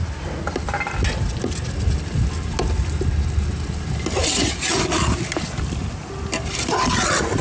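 A perforated metal skimmer stirring a goose and potato stew in a large metal pot: a few sharp knocks of the spoon on the pot, then two longer spells of scraping and rubbing against the pot in the second half.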